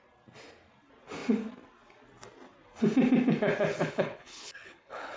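A man laughing: a quick run of evenly spaced "ha" pulses starting about two and a half seconds in and lasting under two seconds.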